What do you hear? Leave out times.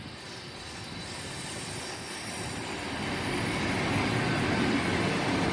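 ED4M electric multiple unit pulling away from a station and passing close by, its running noise growing steadily louder as the cab goes past and the carriages roll on.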